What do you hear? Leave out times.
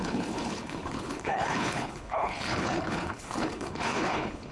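Black plastic polythene bag rustling and crinkling in irregular bursts as it is pulled open by hand.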